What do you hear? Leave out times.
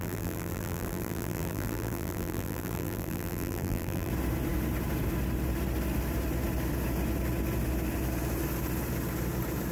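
Massey Ferguson 86 combine harvester running steadily while it cuts barley: the engine runs, and the header reel and threshing machinery work, heard from the operator's platform.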